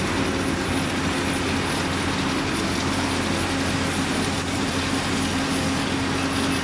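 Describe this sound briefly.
Daewoo crawler excavator working under load.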